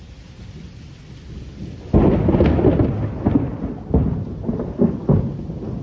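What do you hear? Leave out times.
Thunder.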